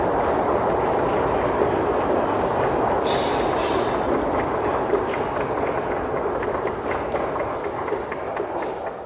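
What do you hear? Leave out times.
Audience applauding.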